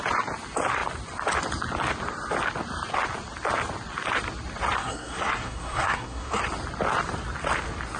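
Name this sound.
footsteps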